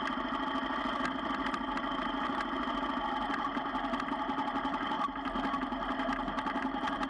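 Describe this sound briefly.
ATV engine running at a steady, low-speed pace on a rough dirt trail, loud and even with hardly any change in pitch.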